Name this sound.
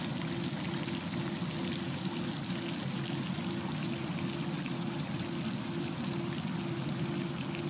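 ambient noise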